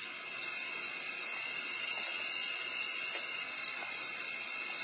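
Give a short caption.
Night insect chorus: a steady, continuous high-pitched drone of many insects.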